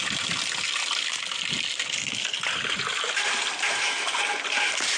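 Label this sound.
hose water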